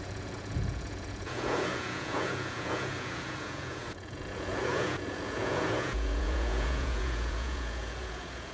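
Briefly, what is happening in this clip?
Audi V6 TFSI engine idling steadily with its mechanical clatter, untreated before an anti-friction oil additive.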